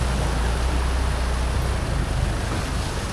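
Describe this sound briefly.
A 4x4's engine running steadily over the rush of a shallow river.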